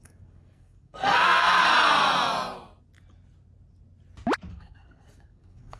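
A loud, drawn-out vocal sound, falling slightly in pitch, lasts about a second and a half, about half a second in. Midway through, a spoon gives one brief, sharp squeak as it scrapes the ceramic bowl clean of soy-milk broth.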